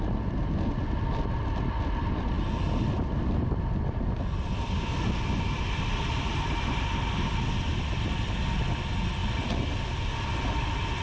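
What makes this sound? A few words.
bicycle ride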